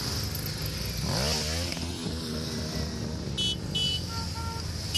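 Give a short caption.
A long procession of motorcycles passing one after another, engines running steadily.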